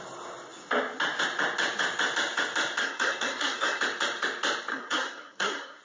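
Kitchen knife chopping a vegetable on a wooden cutting board: rapid, even knocks about four to five a second for several seconds, then a few single taps near the end.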